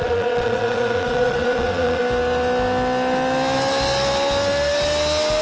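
Kawasaki H2 motorcycle engine pulling hard at high revs, its pitch rising slowly as the bike accelerates in gear. A rushing hiss of wind builds over the last couple of seconds.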